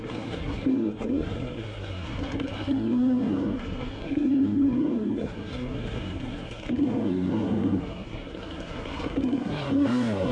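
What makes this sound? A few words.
dirt bike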